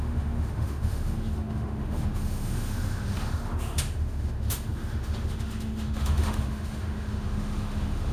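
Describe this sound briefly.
City bus's diesel engine running as the bus drives along, heard from inside the cabin near the front.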